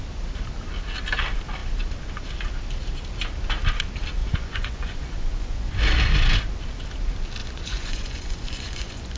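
Hands handling a PC case and parts: scattered light clicks and taps, a louder scrape about six seconds in, and plastic rustling near the end.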